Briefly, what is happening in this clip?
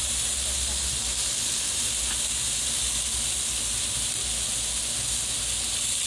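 Chicken wings and pork ribs sizzling on a gas grill: a steady hiss with a low rumble underneath.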